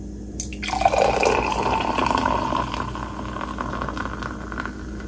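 A faint liquid dripping sound. It starts suddenly about half a second in and slowly fades.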